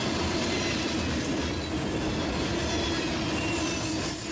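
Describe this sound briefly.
Intermodal freight train cars rolling past at close range: a steady, loud rumble of steel wheels on rail, with short high wheel squeals now and then over the top.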